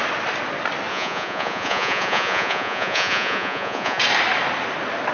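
Ice hockey play on a rink: a steady scraping hiss of skates on the ice, scattered with sharp clacks of sticks and puck. A louder burst of hiss comes a little after three and a half seconds in.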